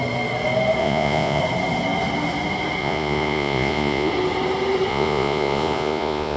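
JR Kyushu 303 series electric train accelerating out of an underground station, its traction motors whining in tones that rise in pitch as it picks up speed, over steady wheel and running noise.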